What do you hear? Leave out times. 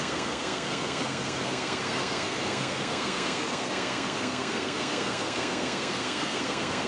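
Steady, loud roar of jet aircraft engines running on an airport apron.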